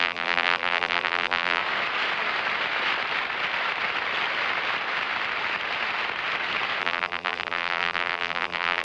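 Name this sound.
audience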